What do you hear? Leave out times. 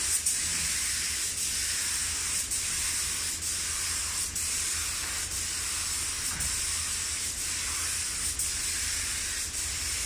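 Hose-fed compressed-air paint spray gun spraying primer onto a helicopter fuselage: a steady high hiss that starts abruptly as the trigger is pulled.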